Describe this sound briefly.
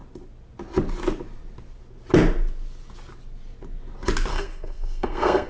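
Plastic shrink wrap being torn and peeled off a cardboard trading-card hobby box, in a series of crinkling rustles.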